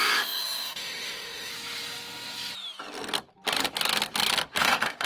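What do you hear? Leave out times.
Cordless hammer drill boring through a wooden sill plate into a concrete slab. It runs with a steady whine.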